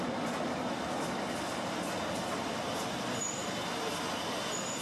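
Madrid Metro train pulling into an underground station platform, its wheels and running gear rumbling steadily and loudly. Two short high squeals come about three and four and a half seconds in, and a hiss starts near the end.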